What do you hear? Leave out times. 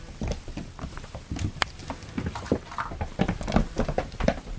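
Cats scampering and tussling on a floor: a quick, irregular run of paw taps, claw scrapes and knocks.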